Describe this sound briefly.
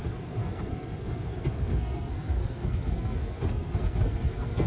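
Automatic car wash heard from inside the car: the steady low rumble of cloth brushes and water spray working over the body and windshield, muffled by the cabin.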